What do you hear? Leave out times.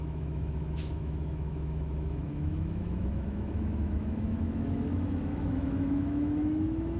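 Detroit Diesel Series 50 EGR engine of a 2001 Orion V transit bus, heard from inside the cabin.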